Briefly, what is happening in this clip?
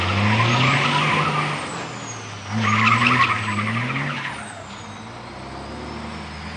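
Race truck engine revving hard in repeated rising sweeps while its tyres squeal and skid as it drifts on tarmac.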